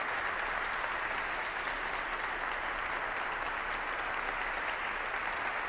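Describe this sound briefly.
Audience applauding.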